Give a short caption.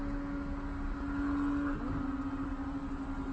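Engine sound of a Porsche 911 GT3 RS with IPE exhaust and the supercharged Lamborghini Huracan it is filmed from, heard from inside the Huracan's cabin.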